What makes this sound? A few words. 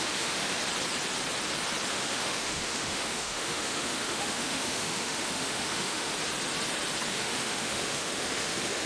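waterfall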